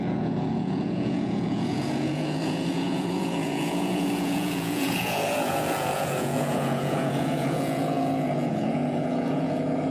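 Racing hydroplane engines running hard at speed across the water, a loud steady engine note from several boats. About halfway through one boat passes close and the sound swells, then its pitch drops as it goes by.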